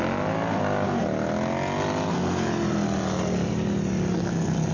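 Heavy twin-cylinder bagger racing motorcycles accelerating hard through a bend, several engines overlapping. The engine pitch climbs in the first second, drops briefly as the riders shift or roll off, climbs again, then slowly falls away.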